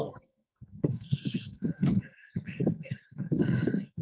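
A man's voice reciting a poem in a dramatic, strained delivery, in broken phrases with a short gap about half a second in, heard through a choppy online-call connection.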